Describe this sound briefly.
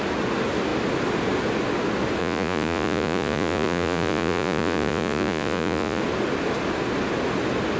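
Strong rain falling steadily on a metal roof, heard from inside underneath it as a dense, even rush with no breaks.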